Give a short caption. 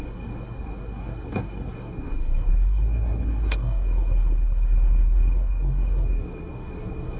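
Scania R410 truck's 13-litre six-cylinder diesel engine heard from inside the cab, working hard in surges that swell and ease as the truck fights for grip in deep snow with its drive wheels spinning. A few sharp clicks sound in the cab.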